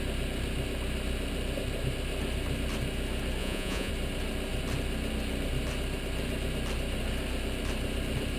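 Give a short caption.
Motorboat engine running steadily, a constant even drone.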